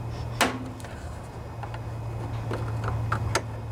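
Steel screwdriver tip clicking against the plastic grille and cover of a Kohler engine's shroud while prying out its small plastic clips: one sharp click about half a second in, then several lighter ticks.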